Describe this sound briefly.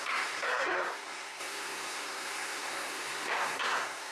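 Hammer blows and wooden slats knocking on a plywood sheet as pine frame pieces are set out and fitted together.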